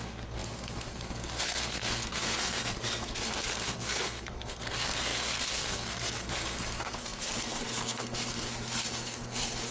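Red cellophane wrapping crinkling and rustling in irregular bursts as it is folded and pressed around a cardboard box.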